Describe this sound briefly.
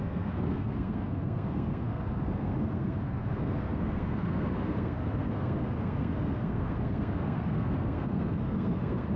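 A car driving along a suburban road: steady, low tyre and road noise with wind on the microphone.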